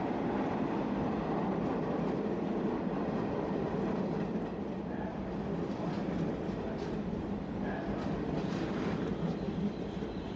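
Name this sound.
subway train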